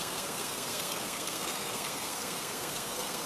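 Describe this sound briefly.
Heavy rain falling steadily, a dense, even hiss that does not let up.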